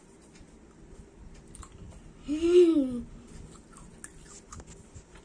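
A child chewing grapes, with faint soft wet clicks throughout. About two seconds in, a short vocal sound from the child, rising and then falling in pitch, is the loudest thing.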